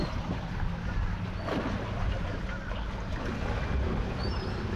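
Running, splashing water over a steady low hum, with one brief knock and a few short high chirps.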